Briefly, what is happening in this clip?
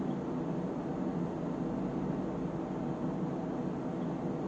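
Cooling fans of an Elgar SW3500A AC power source running steadily: an even whir with a low hum.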